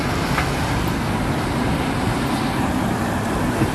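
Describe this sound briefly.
Iveco Stralis diesel articulated lorries driving slowly past close by through a roundabout: a steady engine and tyre rumble.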